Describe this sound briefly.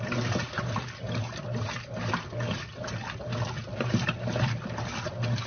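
Brastemp Total 9 kg top-load washing machine agitating during the rinse: its agitator churns the clothes back and forth, making rhythmic sloshing and swishing of water over a steady low motor hum.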